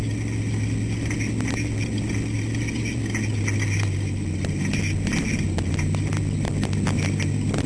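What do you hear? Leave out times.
Ultra4 off-road race car's engine running hard at speed over rough desert ground.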